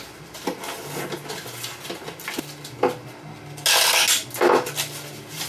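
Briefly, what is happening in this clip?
Hard objects clattering and clinking as they are handled, in irregular bursts with some scraping; the loudest clatters come late on.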